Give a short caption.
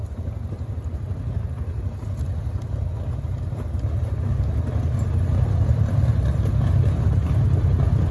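ATV engine running while riding over a dirt trail.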